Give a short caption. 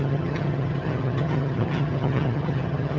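Metal spatulas scraping and tapping on the steel cold plate of a rolled-ice-cream pan as the ice cream is spread thin: scattered sharp clicks and scrapes, a few louder knocks, over a steady low hum.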